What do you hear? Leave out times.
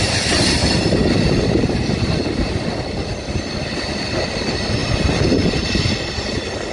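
Freight train of tank cars rolling through a curve, its wheels squealing in several steady high tones over a low rumble and clatter.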